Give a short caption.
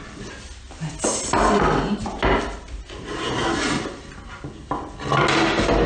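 A wooden box being slid across the floor and its lid taken off: several scraping and rubbing wooden sounds.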